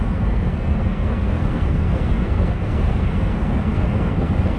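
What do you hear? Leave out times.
Steady road and wind noise of a car driving at highway speed, heard inside the cabin.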